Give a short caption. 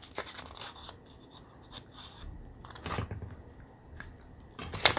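Plastic lenses of a head magnifier being handled and swapped: scattered clicks and scrapes.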